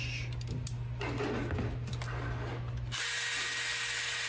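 Cordless drill-driver starting about three seconds in and running with a steady whine as it drives a 25 mm screw through the plastic blaster shell into a hex nut. Before it, light clicks of parts being handled.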